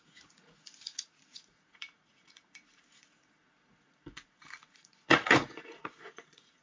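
Light metal clicks and taps of a pair of pliers working on a spinning reel's rotor nut, then a louder metallic clatter about five seconds in as the pliers are put down on the table.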